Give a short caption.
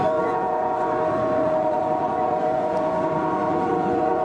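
Train noise from EMD E8A passenger locomotives passing at speed.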